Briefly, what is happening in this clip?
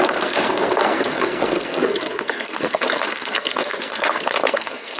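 Santa Cruz 5010 mountain bike rolling across an old suspension bridge: a dense run of clattering knocks and rattles as the tyres go over the deck and the bridge shifts under the load.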